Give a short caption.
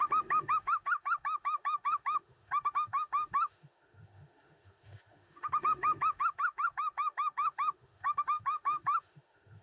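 Zebra dove (perkutut) cooing.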